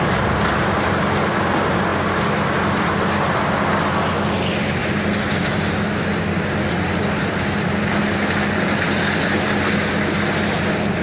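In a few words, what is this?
excavator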